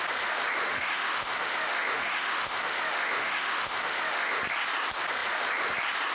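Audience applause: dense, steady clapping, with a few sharper individual claps standing out about twice a second.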